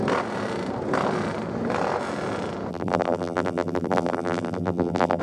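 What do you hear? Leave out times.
Motocross bike engine running as it rides along the beach sand, a steady dense noise.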